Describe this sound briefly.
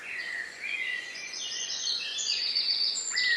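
Forest ambience of several songbirds singing at once.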